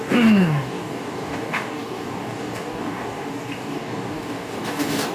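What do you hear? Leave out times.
Kitchen sounds at a stove.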